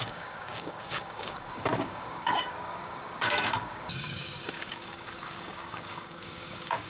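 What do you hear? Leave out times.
Cooking on a camping gas stove: pans and utensils knock and clatter about a dozen times over a steady sizzle.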